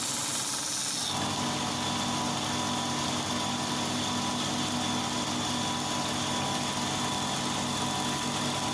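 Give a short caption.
Compact belt grinder's 370 W electric motor running steadily with its sanding belt.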